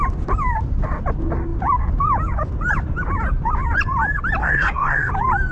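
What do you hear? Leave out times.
Several newborn puppies whimpering nonstop, a dense stream of short, high cries that rise and fall, often overlapping.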